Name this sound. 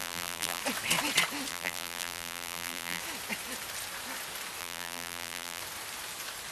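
rain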